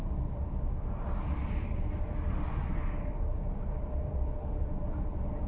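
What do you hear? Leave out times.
Steady low road rumble and engine hum of a vehicle driving along a two-lane road, with several short whooshes as oncoming vehicles pass.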